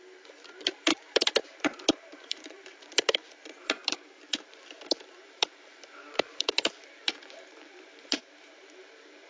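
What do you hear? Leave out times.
Computer keyboard typing: scattered, uneven keystroke clicks, some single and some in quick little runs.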